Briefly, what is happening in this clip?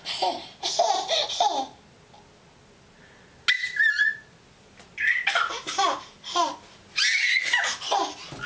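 A baby laughing at her reflection.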